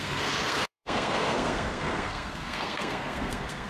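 Wind on the microphone over small surf washing onto the beach, a steady noisy hiss. It drops out for a moment about a second in, then carries on.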